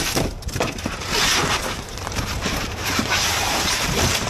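Styrofoam packing and cardboard rustling and scraping in uneven bursts as pieces are pulled out of a shipping box, over a steady wind rumble on the microphone.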